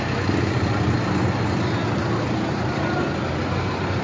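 Steady low engine hum of a slow-moving vehicle pulling a parade float, with faint voices in the background.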